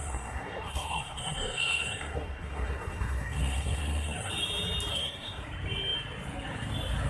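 Outdoor background noise: a steady low rumble like distant traffic, with short high-pitched chirps or calls breaking in several times.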